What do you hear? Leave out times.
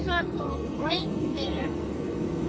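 A steady low drone, with high-pitched voices calling out in short spells several times over it.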